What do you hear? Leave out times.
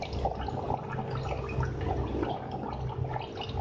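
Aquarium water trickling and bubbling steadily, a dense fine crackle of splashing and popping, over a steady hum.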